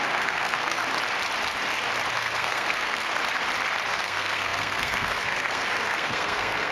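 A large crowd of football supporters applauding steadily in a stadium.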